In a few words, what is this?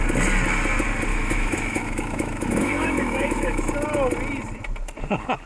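dirt bike engine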